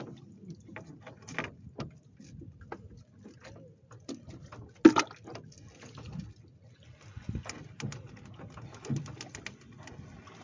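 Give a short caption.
Water splashing and dripping as a fishing net is hauled up from the sea beside a small boat, with scattered knocks on the boat.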